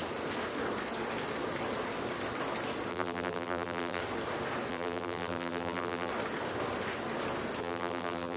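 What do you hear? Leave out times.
Rain falling steadily, a constant even hiss that neither builds nor eases.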